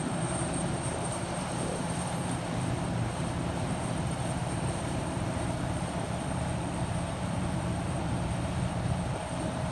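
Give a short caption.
Liebherr 974 crawler excavator's diesel engine running steadily under load as it digs and swings its bucket.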